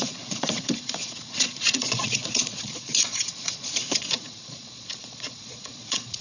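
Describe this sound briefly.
Irregular small clicks, taps and rattles of plastic wiring connectors and a metal pick being worked by hand at an airbag control module while its plugs are unlatched and pulled.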